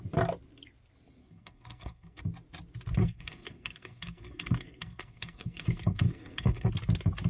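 Small irregular clicks and scrapes of a Klein 15-in-1 screwdriver turning the terminal screw on a three-way switch, tightening a looped wire under it.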